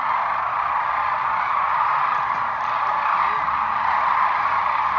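A huge flock of sandhill cranes calling together as they fly in, their rolling calls merging into one steady, dense chorus.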